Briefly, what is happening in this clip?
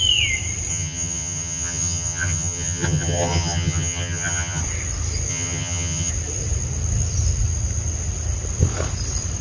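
Steady high-pitched drone of insects.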